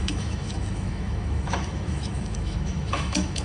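Light scattered clicks and ticks of a screwdriver and wire being handled at a plastic screw-terminal block, the sharpest about three seconds in, over a steady low hum.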